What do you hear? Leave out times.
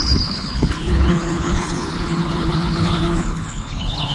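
Ambient birdsong, with scattered high chirps throughout.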